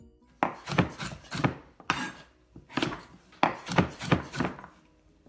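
Large kitchen knife chopping peeled swede (Scottish 'turnip') into chunks on a wooden chopping board: a run of sharp cuts through the firm root and onto the board, about a dozen in two bursts with a short pause between them.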